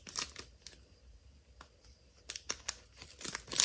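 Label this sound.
card pack wrapper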